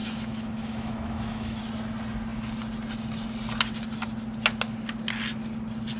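Paper instruction manual being handled and its pages turned: a few short, light rustles and clicks, the clearest about three and a half and four and a half seconds in, over a steady low hum.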